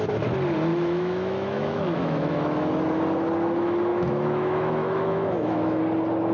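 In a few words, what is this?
car engine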